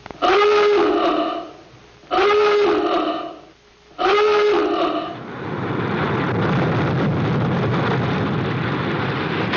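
Submarine diving-alarm klaxon sounding three times, each blast about a second and a half long, with a pitch that swoops up and then holds. After the third blast a steady, loud rushing noise begins.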